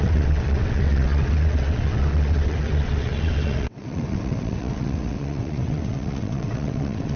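Loud, dense low rumbling noise that cuts off abruptly about four seconds in, giving way to a car running, heard from inside its cabin, with rain on the windshield.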